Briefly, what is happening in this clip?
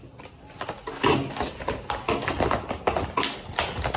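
Stiff clear plastic blister packaging crackling and clicking as it is handled and pulled apart.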